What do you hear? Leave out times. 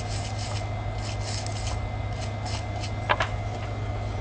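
Cotton swab scrubbing across an iPhone logic board in a string of short, scratchy rubbing strokes.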